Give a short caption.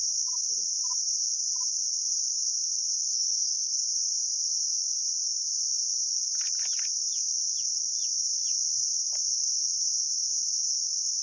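Continuous high-pitched drone of an insect chorus, steady and unbroken, with a few faint short chirps now and then.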